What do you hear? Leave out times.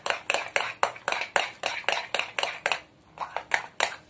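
Thick yogurt and besan marinade being beaten vigorously in a glass bowl.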